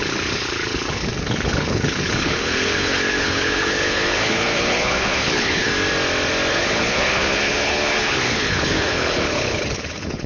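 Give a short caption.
Small four-stroke engine of a Golden Eagle motorized bicycle kit running, heard at its exhaust.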